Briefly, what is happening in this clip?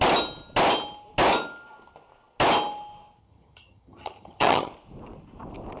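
Five 9mm pistol shots from a Glock 34.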